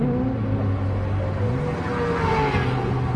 British Superbikes 2005 ... Superbikes(contd) ... Cadwell Park ... one point stereo mic to minidisk ...
England, United Kingdom, 27 August 2005